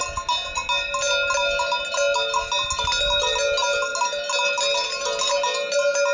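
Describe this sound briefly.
Many cowbells worn by cows clanking and ringing together at several different pitches, overlapping without pause.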